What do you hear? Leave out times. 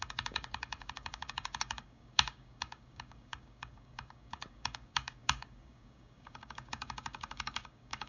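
Mechanical keyboard with freshly lubed Gateron Ink Yellow linear switches.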